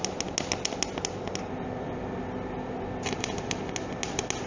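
Wire-feed MIG welder arc crackling and spitting as it welds zinc-plated steel chain links, in two spells with a break of about a second and a half in the middle.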